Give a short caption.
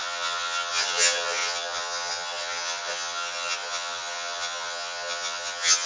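Pen-plotter robot's stepper motors running with a steady whine of several tones, broken by long stretches of fast, crackly ticking as the XY gantry moves the marker quickly about the paper.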